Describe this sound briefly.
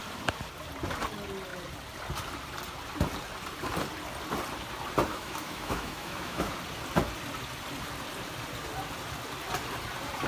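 Small shallow creek trickling over rocks, a soft steady hiss, with scattered sharp clicks and knocks through most of it.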